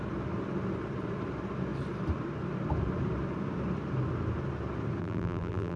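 Steady rushing background noise with a low hum, and a couple of faint clicks around the middle.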